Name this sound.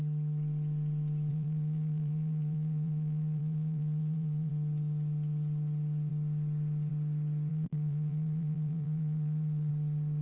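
electrical hum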